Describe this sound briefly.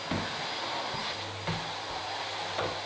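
Canister vacuum cleaner running steadily with a constant motor hum and a thin high whine, with occasional short knocks as it is worked over a tiled floor.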